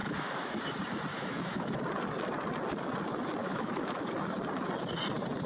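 Boeing 787-9 Dreamliner's jet engines at takeoff thrust as the airliner lifts off and climbs away: a steady, even rush of jet noise.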